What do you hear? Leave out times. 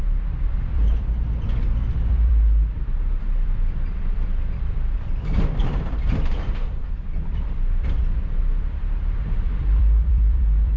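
Inside a moving double-decker bus's upper deck: a steady low engine and road rumble, with a few sharp knocks and rattles.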